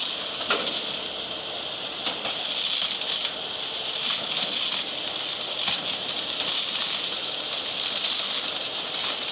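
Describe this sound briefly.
Century 1140 rotator wrecker's engine and hydraulics running steadily while the boom lowers a loaded tanker trailer onto a car.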